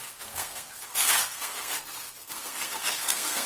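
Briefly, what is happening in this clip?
Latex modelling balloons squeaking and rubbing against each other as a balloon flower is twisted onto a balloon stem.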